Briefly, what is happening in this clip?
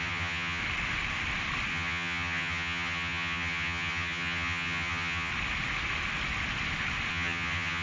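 Small stream bubbling and running steadily, an even rush of water that never breaks or changes.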